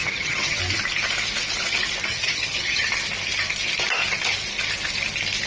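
Silkie black chicken pieces frying in oil in a wok over low heat: a steady sizzle with a few sharper pops. The chicken is nearly done.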